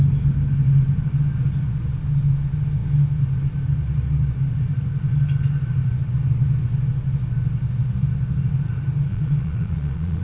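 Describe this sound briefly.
Stadler GTW diesel-electric train running along the line, heard from the driver's cab: a steady low rumble of the diesel power pack and the wheels on the rails.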